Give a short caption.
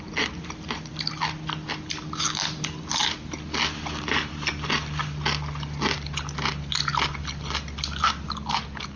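Close-miked chewing with crisp crunches and small mouth clicks, as crisp raw vegetables are bitten and eaten. A few crunches stand out louder.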